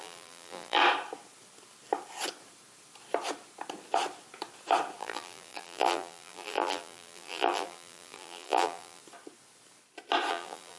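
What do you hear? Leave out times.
Chef's knife slicing cucumber planks into julienne matchsticks on a wooden cutting board.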